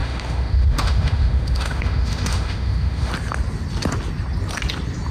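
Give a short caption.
Footsteps on a wet, slushy road: a run of faint, irregular steps and small clicks over a low rumble.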